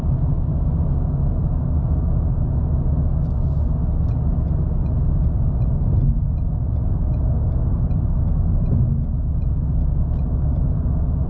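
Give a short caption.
Steady road and engine noise from a car at highway speed, heard inside the cabin: a constant low rumble with no change in pitch.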